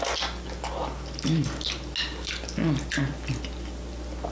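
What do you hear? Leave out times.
Close-up wet eating sounds of someone chewing a sauce-drenched boiled potato: irregular sharp lip smacks and squelches, with a few brief hums of the voice.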